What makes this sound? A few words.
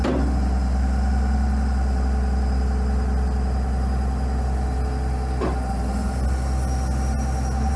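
crawler carrier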